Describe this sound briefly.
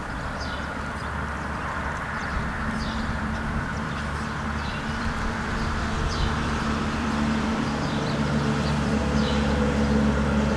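Outdoor ambience: a small bird chirping again and again.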